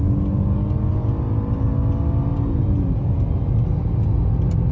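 Jaguar S-Type engine and road noise heard from inside the cabin while accelerating at highway speed. The engine note climbs steadily, then falls about three seconds in at an upshift, over a steady low tyre rumble.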